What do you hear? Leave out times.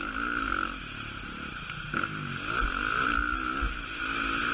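Motocross dirt bike engine revving up and down again and again as the rider works the throttle round the track, heard from a helmet-mounted camera.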